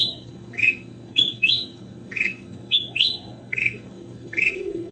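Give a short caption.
Caged ruby-throated bulbul (kutilang emas) singing clear, chirpy whistled phrases.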